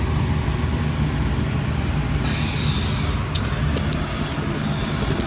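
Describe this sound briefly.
A steady low hum.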